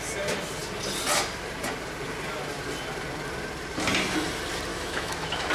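Nissan forklift engine idling steadily, with a few short knocks and clanks from the loaded bin and forks.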